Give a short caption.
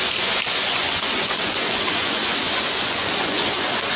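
Knife blade of a Leatherman Wave multitool cutting and scoring birch bark: irregular sharp scratches and clicks as the blade works through the bark, over a steady hiss.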